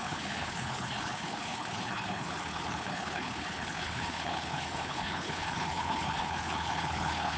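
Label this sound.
tractor engine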